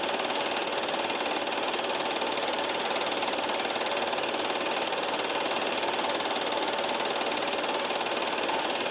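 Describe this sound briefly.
Film projector running: a steady mechanical whirr with a constant hum that does not change.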